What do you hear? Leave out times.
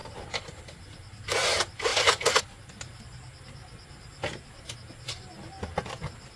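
Scattered clicks, taps and knocks of tools and parts being handled during motorbike repair work.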